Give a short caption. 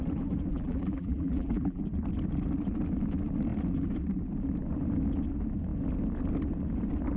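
Mountain bike descending fast on a rough trail: a loud, steady low rumble of wind and tyre noise on the microphone, broken by frequent knocks and rattles from the bike.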